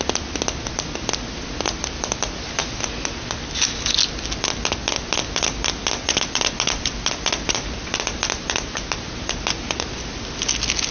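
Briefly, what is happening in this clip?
Fingernails tapping on seashells and small beach trinkets.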